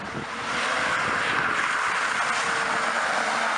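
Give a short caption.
Chip-tuned BMW E34 525tds turbodiesel straight-six being revved hard while the car drifts, its rear tyres squealing almost without a break.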